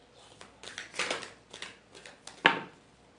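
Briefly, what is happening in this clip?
A tarot deck being shuffled by hand.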